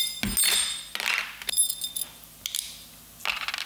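Split-ring pliers working the steel split ring and hook off a metal fishing spoon: a few metallic clinks that ring briefly, with scraping and small ticks between them.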